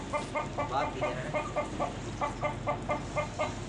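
Rooster clucking in a quick, even run of short clucks, about four a second.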